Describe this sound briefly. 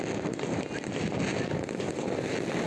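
Many aerial fireworks going off at once across a city, heard as a dense, continuous crackle of sharp bangs with no pause.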